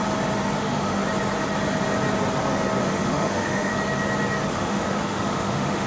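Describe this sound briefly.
Dual-head fabric laser cutting machine running: a steady mechanical hum with a constant low drone, and short high-pitched whines now and then.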